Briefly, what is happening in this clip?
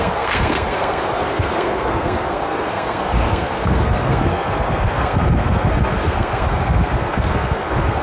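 Wind buffeting the microphone in irregular low gusts, over a steady hiss of wind through the grass and pines.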